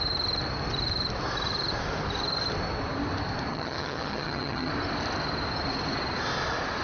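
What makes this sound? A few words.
cricket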